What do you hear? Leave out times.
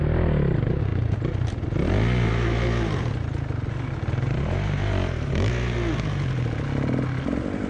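Enduro motorcycle engine heard close up from the riding bike, revving up and down in repeated short throttle bursts over rough trail.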